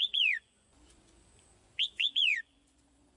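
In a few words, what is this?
bulbul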